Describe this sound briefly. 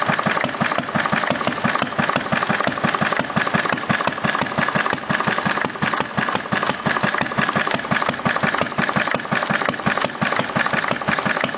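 Single-cylinder Briggs & Stratton small engine with a clear acrylic cylinder head, running steadily: a fast, even train of firing pulses with no break.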